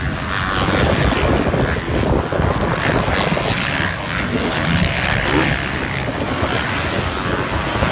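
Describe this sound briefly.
Motocross bikes racing on a dirt track, engines revving hard and changing pitch as they pass.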